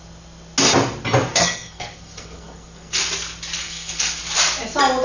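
Glasses and plastic cups knocking and clinking as they are set down on kitchen cabinet shelves. A sharp clatter of knocks comes about half a second in, then a run of lighter knocks, and a woman's voice joins near the end.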